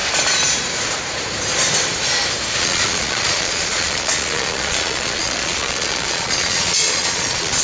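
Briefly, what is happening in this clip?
Freight train of tank cars and boxcars rolling past at close range.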